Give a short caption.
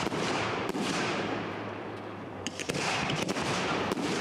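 Professional aerial fireworks shells bursting overhead.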